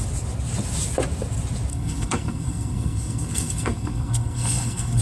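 A few sharp clicks and light knocks from hands pushing a rubber hose and its clamp onto the aluminium oil separator's fitting, one click standing out about a second in. A steady low hum runs underneath.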